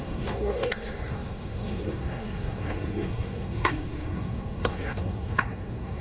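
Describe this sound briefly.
Chicken pieces coated in masala sizzling as they fry in ghee in a pan.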